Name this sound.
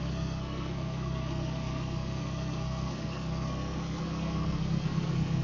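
subwoofer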